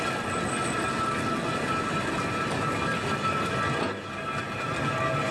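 Steel wheels of Sunderland tram 101 rolling and grinding along the rails as the car is pushed slowly by hand, a steady rumble with faint tonal ringing. A single sharp knock comes about four seconds in.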